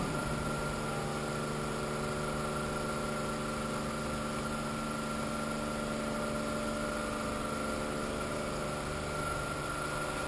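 Car engine idling steadily, heard from inside the cabin as a constant hum with a few steady tones.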